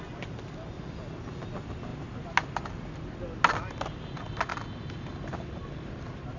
SKATER IN VIETNAM, RECORDING WITH ZOOM H624
Auvergne-Rhône-Alpes, France métropolitaine, France, 19 October